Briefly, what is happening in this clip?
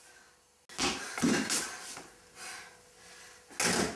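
Hurried thumps and knocks.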